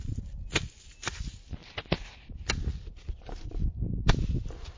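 Hand hoe chopping into hard soil and grass roots while weeding: several sharp strikes at irregular intervals, the loudest about three and a half seconds in.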